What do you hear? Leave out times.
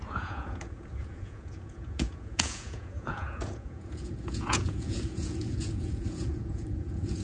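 Dry sticks dropped onto a stone fire ring and snapped for kindling: a series of sharp cracks and knocks.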